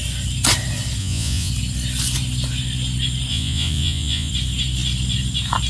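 Metal digging hoe striking into muddy ground: one sharp strike about half a second in and a fainter one near the end, over a steady low background hum.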